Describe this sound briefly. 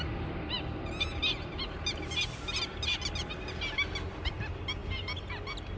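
A flock of water birds calling: many short, sharp calls overlapping and repeating over a steady low rumble.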